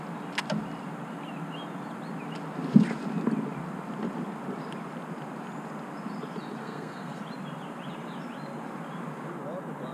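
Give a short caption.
Open-air ambience aboard a fishing kayak.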